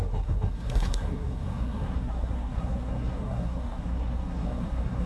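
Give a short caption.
Truck engine idling, heard from inside the cab.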